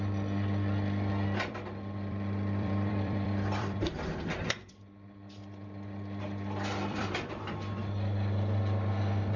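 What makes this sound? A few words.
batting practice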